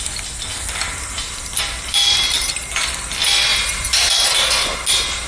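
Irregular rustling and light metallic clinks close to a small handheld microphone, coming in several short bursts.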